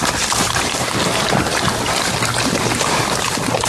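Several pigs eating feed pellets off the ground: a quiet, irregular run of crunches and smacking from their chewing.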